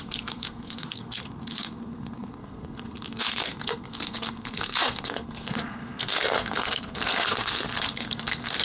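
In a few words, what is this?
foil wrapper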